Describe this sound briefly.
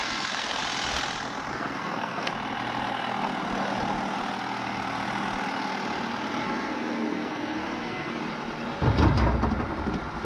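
A cordless power tool running and cutting through steel trailer frame.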